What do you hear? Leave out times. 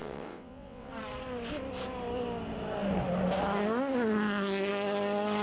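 World Rally Cars' turbocharged 1.6-litre four-cylinder engines revving hard, the pitch climbing and dropping repeatedly through gear changes, with a few sharp pops.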